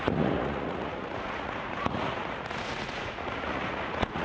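Firecrackers going off in the street: a continuous crackle of many bangers with single sharp bangs about a third of a second in, at about two seconds and just after four seconds, the last the loudest.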